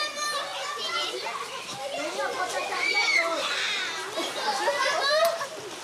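Children shouting and playing, their high voices overlapping.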